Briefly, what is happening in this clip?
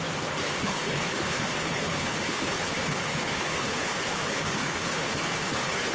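Small stream waterfall: thin ribbons of water falling over rock and splashing into a shallow pool, a steady, even rush.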